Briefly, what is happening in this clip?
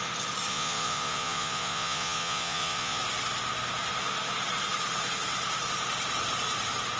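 Large sawmill band saw running steadily, a constant machine drone with a steady high tone over it.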